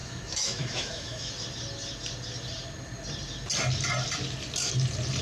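Butter melting in a hot pot with a faint sizzle and crackle, stirred with a spoon that clicks against the pot three times: about half a second in, and twice more near the end. A low steady hum sits underneath.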